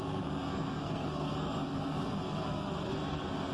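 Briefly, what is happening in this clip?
Several city transit buses idling in a queue: a steady low engine drone.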